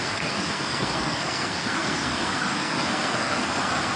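Forest insects, cicadas or crickets, keep up a steady high, thin drone, with a few faint bird chirps over a soft outdoor hiss.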